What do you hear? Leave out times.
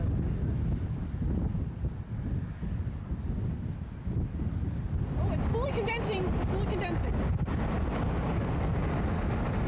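Loud, steady low rumble of wind buffeting the microphone and a car driving on the road, heard inside the moving car.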